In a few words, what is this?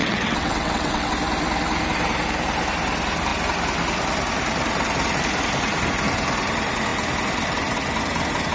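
tractor engine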